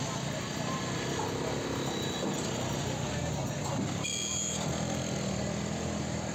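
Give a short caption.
Men's voices talking over the steady running of a vehicle engine.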